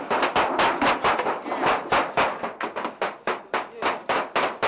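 A rapid, irregular series of loud sharp bangs, about four or five a second, each with a short ringing tail.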